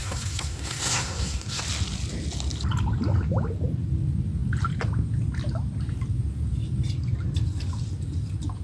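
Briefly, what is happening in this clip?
Shallow muddy ditch water sloshing and splashing irregularly as a bamboo-framed push net is pushed and scooped through it, with drips and trickles of water in between.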